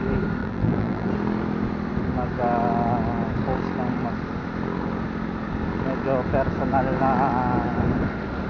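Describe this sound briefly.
Motorcycle engine running steadily as the bike rides through traffic, heard from the rider's own camera. A voice speaks in short snatches now and then over the engine.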